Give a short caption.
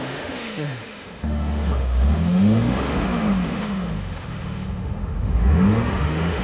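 Jeep Grand Cherokee WJ engine revving again and again, its pitch rising and falling, as the bald-tyred Jeep tries to push through a deep mud hole.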